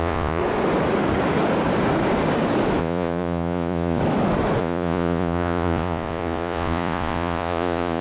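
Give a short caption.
Fast river rapids rushing steadily over rocks, with wind buffeting the microphone.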